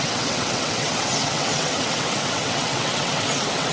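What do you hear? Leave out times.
Stream water rushing and splashing over rocks in a small cascade through a broken check dam, a steady full rush.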